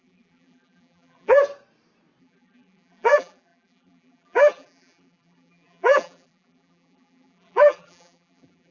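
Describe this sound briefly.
Alaskan Malamute barking.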